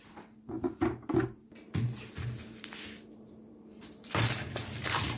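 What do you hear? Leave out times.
Kitchen faucet running, water splashing over a potted succulent and into a stainless steel sink.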